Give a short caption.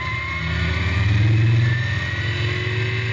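The 1965 BTM Cheetah Roadster's Chevrolet small-block V8 runs hard at racing revs, rising in pitch as it pulls through the gears with brief breaks at the shifts, under a constant hiss of wind in the open cockpit.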